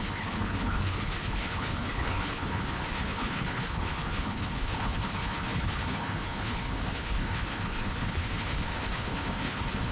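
Felt-tip marker tip scratching faintly on paper in short, repeated strokes as it colours in a drawing.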